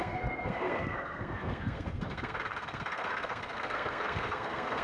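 Mine-train roller coaster rattling along its steel track as it starts up a chain lift hill, with a rapid clatter of clicks from the lift chain.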